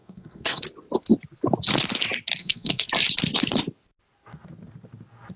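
Computer keyboard typing in irregular quick bursts of keystrokes, stopping about three and a half seconds in.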